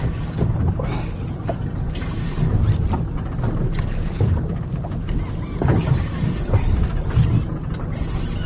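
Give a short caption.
Wind and water on a small boat at sea: a steady low rumble of wind on the microphone and water against the hull, with a few scattered light clicks and knocks.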